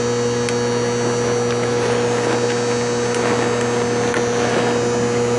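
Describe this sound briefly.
Steady electrical mains hum, with four faint ticks.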